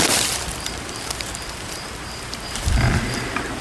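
The fading end of a twig snapping: a few small splintering crackles trailing off in the first half-second. About three seconds in there is a brief low, muffled thump.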